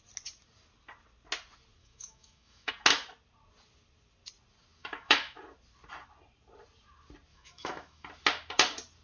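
Small titanium multitool pieces being pulled apart from a magnetic stack and set down on a wooden tabletop: a string of irregular, sharp metal clicks and taps.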